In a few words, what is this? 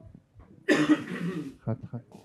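microphone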